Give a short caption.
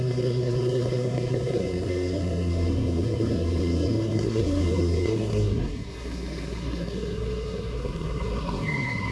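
Ford F-150's 3.5-litre twin-turbo EcoBoost V6 running through an aftermarket exhaust, revved up and down a few times.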